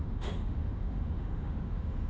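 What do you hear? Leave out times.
Cabin noise of a Jakarta–Bandung high-speed train (KCIC400AF) running at about 350 km/h: a steady low rumble.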